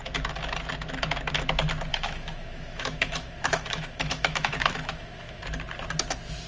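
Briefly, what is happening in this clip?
Typing on a computer keyboard.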